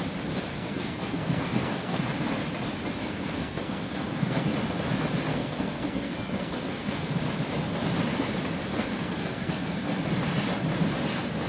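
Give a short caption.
A long freight train's loaded open wagons rolling steadily past, with the continuous rumble of steel wheels on rail and clatter over the joints.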